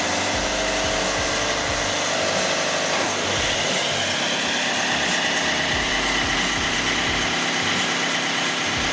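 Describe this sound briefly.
Diesel engine of a Linde H35 D forklift running steadily.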